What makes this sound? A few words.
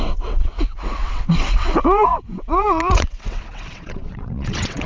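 person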